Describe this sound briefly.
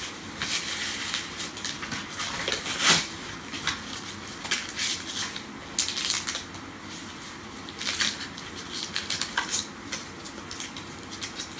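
A trading-card blister pack of plastic and cardboard being torn open by hand: scattered crinkles, rips and snaps at irregular intervals.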